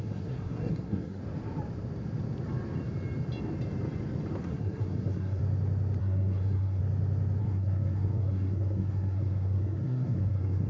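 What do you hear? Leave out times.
Deep steady hum of a NSW Xplorer railcar's underfloor diesel engine, heard from inside the carriage.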